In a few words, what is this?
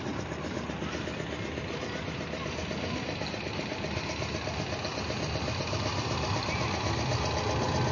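toy train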